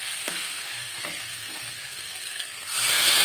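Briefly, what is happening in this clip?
Drumstick pieces sizzling in hot oil in a metal wok while a metal spatula stirs and scrapes them.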